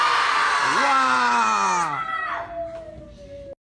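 A group of children shouting together in one long yell, loud for about two seconds and then fading. A single voice trails on until the sound cuts off abruptly near the end.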